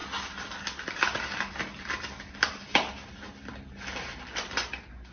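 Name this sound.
cardboard box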